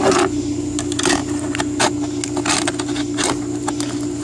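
Plastic phone case clicking and snapping as an iPhone is pressed and fitted into it by hand: scattered sharp clicks, the loudest about three and a half seconds in, over a steady low hum.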